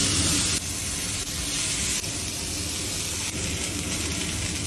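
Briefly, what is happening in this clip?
Chicken breasts sizzling as they fry in hot oil in a frying pan.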